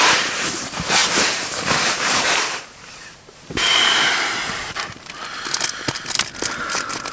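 Nylon tent fabric and gear rustling and crinkling as someone shifts about inside a small tent, with a short lull a little under halfway through.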